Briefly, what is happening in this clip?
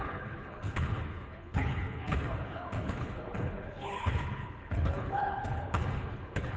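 Basketball bouncing repeatedly on a hardwood gym floor.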